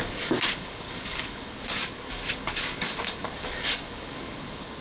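Scattered clicks and light knocks from an Ethernet cable being handled and plugged into a network card's port. Two sharper clicks come in the first second, then lighter ticks follow a few times.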